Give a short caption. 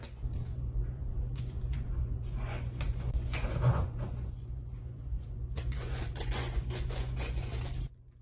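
Irregular clicking, tapping and rustling over a steady low electrical hum.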